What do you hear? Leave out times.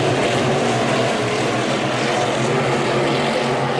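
A field of Sport Modified dirt-track race cars running together, their V8 engines a loud, steady, continuous din as the pack circles the oval.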